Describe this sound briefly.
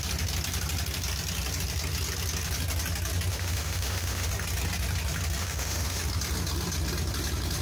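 A 383 Mopar big-block V8 running on an engine stand with open headers and no mufflers.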